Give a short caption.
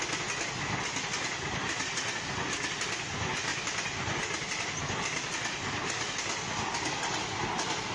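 Passenger train passing at speed: a loud rush with a fast, even clickety-clack of wheels over rail joints.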